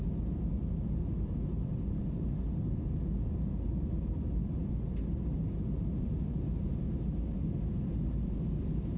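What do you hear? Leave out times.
Steady low rumble of a jet airliner's engines and the air rushing past, heard inside the cabin as the plane climbs after takeoff.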